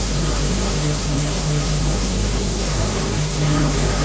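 Harmonium sustaining a held chord as a steady drone, with no singing over it.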